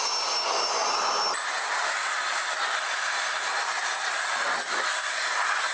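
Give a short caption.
Handheld leaf blower running steadily, blowing air over a freshly washed car to dry it.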